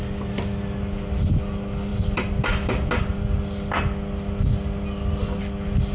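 Metal tools and welding electrode holders being handled and set down on a concrete floor: a quick run of four sharp metallic clinks about two seconds in, another clink about a second later, and a few dull knocks, over a steady electrical hum.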